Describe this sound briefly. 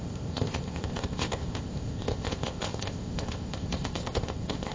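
Typing on a computer keyboard: key clicks in quick, irregular runs, over a faint steady hum.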